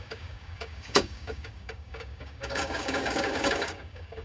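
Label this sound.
sewing machine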